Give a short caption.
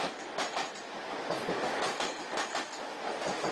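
Subway train cars running past along the station platform, a steady rumble with the wheels clacking over rail joints in quick pairs and groups of clicks.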